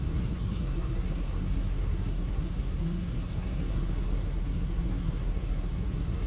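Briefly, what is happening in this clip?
Helicopter in flight: steady rotor and engine noise, a loud, even drone with a low throb underneath.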